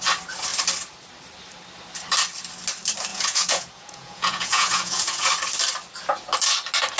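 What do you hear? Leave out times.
Plastic and cardboard toy packaging being handled on a tabletop: a run of small clicks, taps and rustles as ties are snipped and plastic pieces are pulled off the backing card.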